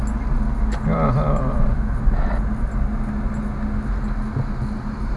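Steady engine and road hum inside a moving car's cabin during slow city driving, with a short muffled voice about a second in and a few faint light ticks.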